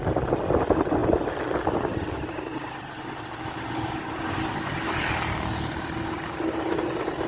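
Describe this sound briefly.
Small motor scooter engine running, with wind and road noise while riding.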